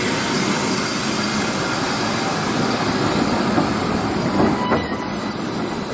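Passenger coaches rolling past on the rails with a steady rumble and hiss of wheels. A thin, high squeal from the wheels and brakes joins in about four and a half seconds in.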